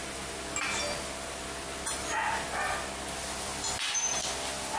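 A metal fork clicks and scrapes against a ceramic plate as a piece of crispy fried chicken is pulled apart, the sharpest click about four seconds in. A few short high yelps sound between the clicks and again near the end.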